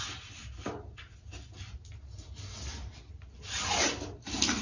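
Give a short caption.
Blue painter's tape being pulled off the roll and rubbed down flat along the base of a tiled wall: faint, scratchy rubbing swishes.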